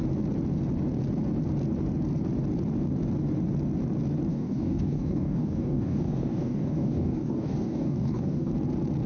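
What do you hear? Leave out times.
Steady, loud cabin noise of an airliner in flight: a deep, even drone of the engines and rushing air, heard from inside the passenger cabin.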